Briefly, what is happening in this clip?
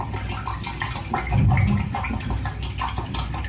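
Water poured in a steady stream from a plastic bottle into the upper plastic container of a Kent Gold Optima gravity water filter, splashing as it lands.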